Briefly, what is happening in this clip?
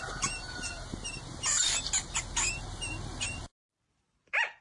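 Mouse squeaking: a busy run of quick, high-pitched squeaks and clicks with a few short chirps.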